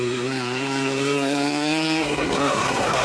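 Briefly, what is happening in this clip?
Dirt bike engine running and revving.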